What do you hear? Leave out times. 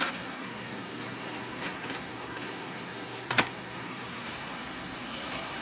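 Car engine running steadily.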